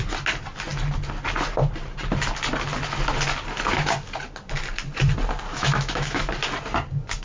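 Trading card packs and their cardboard box being handled: a run of small, irregular rustles, crinkles and taps.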